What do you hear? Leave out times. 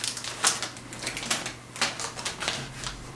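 Foil trading-card pack wrapper being torn open and crinkled by hand.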